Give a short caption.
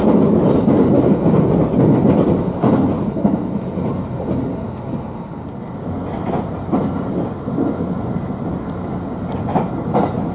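Running noise of a JR West 271 series Haruka limited express heard from inside the passenger cabin: a steady low rumble of the train on the rails.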